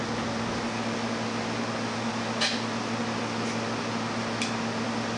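Brewery chiller running: a steady hum with fan-like noise. Two light clicks come about two and a half and four and a half seconds in.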